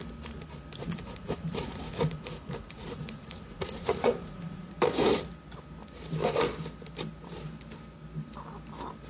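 Handling noise close to the microphone: irregular rustling, clicks and soft knocks as a toy bottle is held to a baby doll's mouth, with two louder knocks about four and a half and six seconds in.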